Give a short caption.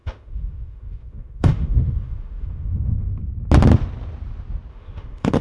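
Aerial firework shells bursting in a night display.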